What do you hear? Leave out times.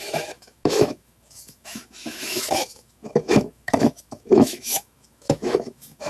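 Paper cups handled by hand: scraped, rubbed and tapped, the stacked cups slid apart.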